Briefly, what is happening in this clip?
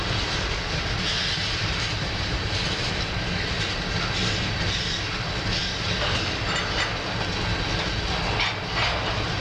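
Slow freight train of covered hopper cars rolling past, its steel wheels clicking over the rail joints, with wind buffeting the microphone.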